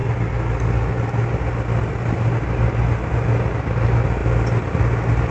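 Steady low machine hum with an even hiss over it, running without change.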